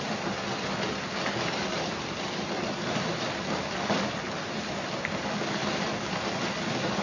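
Steady hiss of a portable cassette gas burner heating water in an aluminium tray of udon noodles as it comes up to a simmer, with a few faint clicks.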